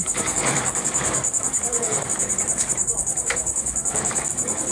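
A steady, high-pitched, rapidly pulsing insect chorus, cricket-like, running throughout. Underneath it, a plastic tarp crinkles as it is dragged into place.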